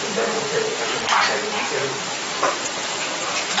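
A few sharp, irregularly spaced taps and clicks on a wooden parquet floor, about a second apart, as a puppy plays with a small ball.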